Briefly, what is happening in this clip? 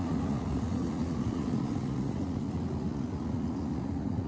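A field of racing go-kart engines running together on the track, a continuous buzz that swells and eases a little as the karts circulate.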